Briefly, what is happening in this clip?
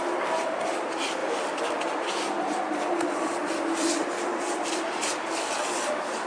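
A paintbrush stroking white paint onto a cast cement baluster: faint, quick, scratchy brush strokes in a steady run.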